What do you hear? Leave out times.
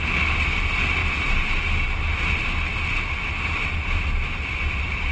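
Steady wind rush and low road rumble of a moving vehicle, picked up by a camera mounted on its outside.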